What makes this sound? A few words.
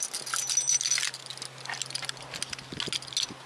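keys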